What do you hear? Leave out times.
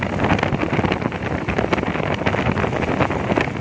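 Wind buffeting the microphone over the engine and road noise of a vehicle riding along a highway.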